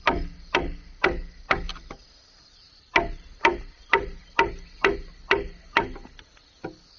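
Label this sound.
wood chopping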